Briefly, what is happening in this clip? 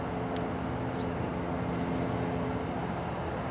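Steady drone of the diesel engines of a Loram rail grinder train led by an F40PH locomotive, moving slowly up to a grade crossing, with a low even hum under a broad rumble.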